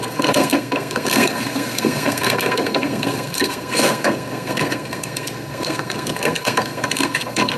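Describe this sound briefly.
Plastic refillable ink cartridges of a continuous ink system being pressed down and clicking into their clips in an Epson 1400 printer's printhead carriage. The sound is a string of sharp plastic clicks and small rattles at irregular intervals.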